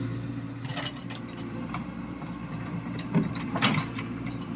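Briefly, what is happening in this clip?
Komatsu PC75UU mini excavator's diesel engine running steadily, with scattered clanks and knocks as the steel bucket works soil and stones against the ground and dozer blade.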